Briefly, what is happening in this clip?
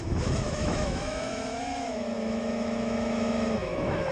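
Brushless motors and propellers of an FPV freestyle quadcopter (TBS Mr Steele Silk motors) whining, the pitch rising and falling with the throttle.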